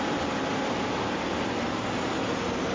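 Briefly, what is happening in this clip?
Steady machine-shop background noise: an even rush and hum of running machinery and ventilation, with a few faint steady tones, unchanging throughout.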